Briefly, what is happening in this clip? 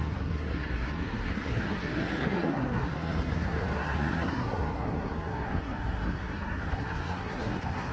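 Steady road traffic at a busy multi-lane avenue intersection, with car engines and tyres passing close by one after another.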